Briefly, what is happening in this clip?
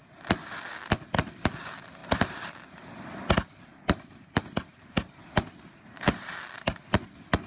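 Consumer aerial fireworks bursting overhead.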